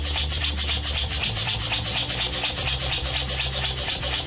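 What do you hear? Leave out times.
Homemade triple-expansion steam engine running, its exhaust giving a rhythmic hissing chuff.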